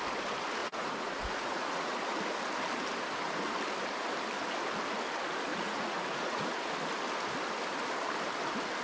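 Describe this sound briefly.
Steady rushing of a flowing trout stream.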